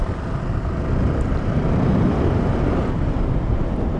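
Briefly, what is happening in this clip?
Motorcycle engine running while riding, with road and wind noise on the microphone.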